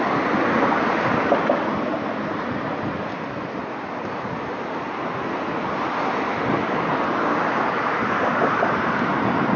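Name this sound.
traffic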